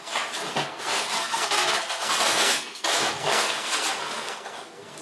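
Aluminium foil crinkling and a thin disposable aluminium roasting pan clattering and scraping on an oven rack as the foil cover is pulled off and the pan is slid out of the oven, in a dense run of crackles.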